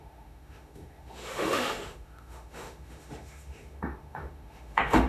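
A plywood board sliding and rubbing across a plywood base, followed by a few light clicks and then a quick cluster of wooden knocks near the end as the board with its bolts is set down and shifted into place.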